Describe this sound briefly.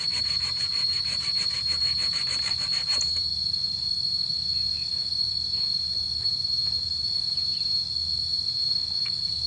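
Insects droning steadily at a high pitch.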